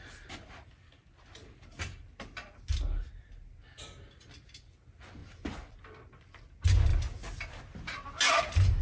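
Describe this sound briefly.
Tubular steel frame of a folding piano repair truck (piano tilter) being unfolded by hand: scattered light clicks and rattles of metal parts.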